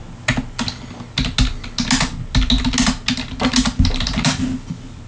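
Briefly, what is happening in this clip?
Typing on a computer keyboard: a run of uneven keystroke clicks with short pauses between them.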